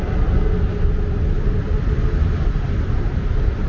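Road traffic: a steady low rumble of cars and taxis passing.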